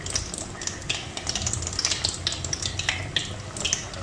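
Gram-flour-battered potato slices deep-frying in hot oil in an iron wok, the oil crackling in quick, irregular little snaps.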